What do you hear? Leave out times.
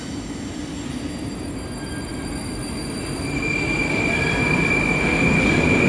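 An 81-765 'Moskva'-family metro train pulling out of a station, heard from the platform.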